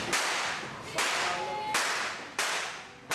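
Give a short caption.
Firecrackers going off on New Year's Eve.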